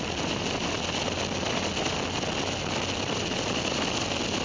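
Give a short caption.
Motorcycle riding at road speed.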